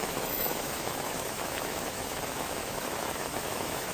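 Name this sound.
rain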